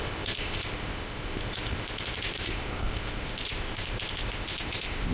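Computer keyboard typing in short bursts of quick keystrokes, with brief pauses between the bursts.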